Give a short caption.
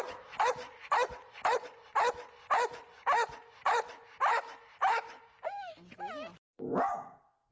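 Several dogs barking in turn.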